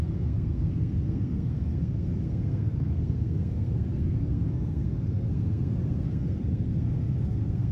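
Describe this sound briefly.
Steady low rumble of jet engine and airflow noise inside an airliner's cabin during the climb after takeoff.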